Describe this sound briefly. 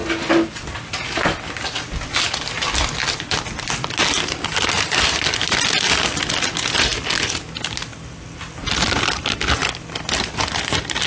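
Small chainsaw parts and tools handled on a workbench: scattered clicks and taps, with stretches of plastic parts-bag crinkling.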